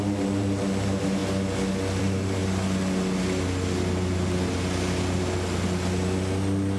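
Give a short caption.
A de Havilland Twin Otter's two PT6A turboprop engines and propellers droning loudly inside the cabin.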